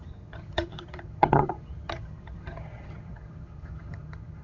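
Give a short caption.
Small clicks and taps of plastic and metal parts as a masthead wind-direction sensor is unscrewed and taken apart with pliers and fingers.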